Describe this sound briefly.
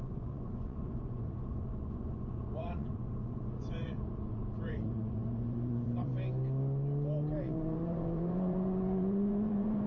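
Turbocharged 2.0-litre four-cylinder engine of a Mk7 Golf GTI tuned to around 500 bhp, heard from inside the cabin.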